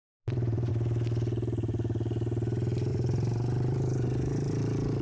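Polaris ATV engine running at a steady speed under way, a strong even engine note with little change in pitch.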